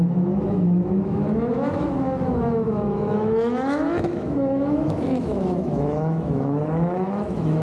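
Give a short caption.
Drift car's engine revving up and down over and over as it slides.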